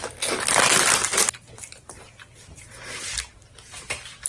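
Lay's chip bag crinkling as it is handled, for about the first second and a half, with a single sharp click near the end.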